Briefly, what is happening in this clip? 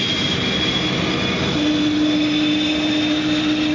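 Airbus A400M Atlas's four Europrop TP400 turboprop engines running on the ground, their eight-bladed propellers turning, a loud steady whine over propeller noise.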